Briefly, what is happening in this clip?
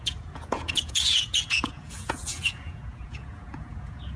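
Tennis rally on a hard court.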